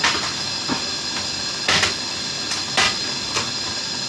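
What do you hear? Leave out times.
Scattered light knocks and clicks, about eight in all, of household items being handled and set down.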